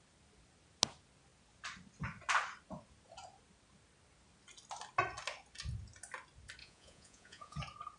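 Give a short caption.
Cookware handling at the stove.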